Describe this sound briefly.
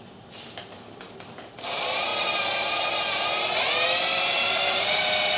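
Cordless drill with a 1.5 mm bit spinning against the plastic hub of a graphics card fan: a brief faint whir.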